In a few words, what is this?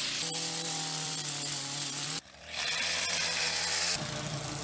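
lawn mower engine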